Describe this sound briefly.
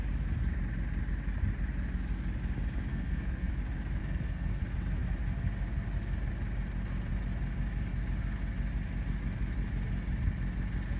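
Steady low rumble of distant engines.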